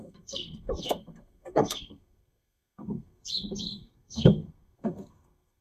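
Short squeaks and creaks in an uneven series, about one or two a second with a pause near the middle, from C-clamps being worked and tightened onto a truck-bed rail.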